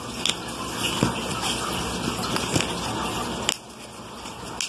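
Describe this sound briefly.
Sharp plastic clicks, about seven at irregular intervals, as the Rokit One phone's plastic casing is squeezed and worked apart by hand, over a faint steady background hiss.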